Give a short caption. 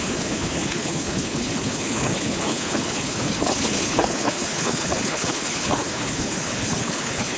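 Ocean surf breaking and washing up the beach, with wind buffeting the microphone, as a steady rushing noise that swells with each wave.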